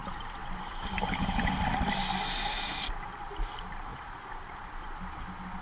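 Scuba diver breathing through a regulator underwater: a hissing inhalation about two seconds in, lasting about a second, with gurgling and trickling from exhaled bubbles.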